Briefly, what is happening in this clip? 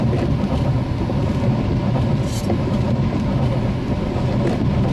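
Car driving on a rainy road, heard through a dashcam.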